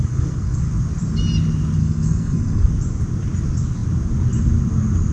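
Low rumble of wind buffeting the microphone on open water, with a faint steady high tone over it and a brief bird chirp about one and a half seconds in.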